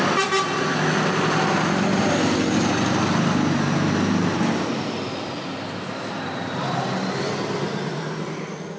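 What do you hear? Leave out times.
Scania R-series truck engine running as the tractor unit pulls a refrigerated semi-trailer slowly past, getting louder as it draws near.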